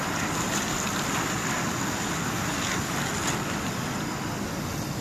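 Steady wind rushing over a phone microphone while cycling, mixed with road noise, with a few faint clicks.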